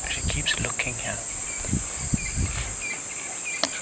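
Steady high-pitched chorus of crickets, unbroken throughout. Low rumbling runs under it for the first three seconds, and a single sharp click comes just before the end.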